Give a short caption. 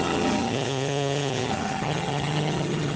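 Toyota Fortuner turbo-diesel engine revved hard in a burnout, with the rear tyre spinning and squealing on the paving.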